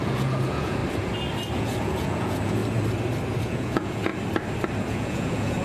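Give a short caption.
Knife blade scraping the scales off a whole fish on a wooden chopping block: repeated short rasping scrapes and small clicks.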